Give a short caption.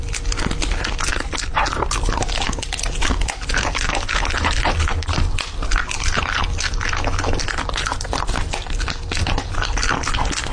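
Golden retriever crunching and chewing hand-fed food, closely miked: a dense, unbroken run of bites and crunches as it works through a hard dried chew stick.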